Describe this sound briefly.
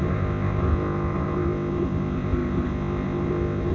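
Single-engine piston airplane's engine and propeller running steadily at takeoff power, heard from inside the cabin through the takeoff run and climb-out.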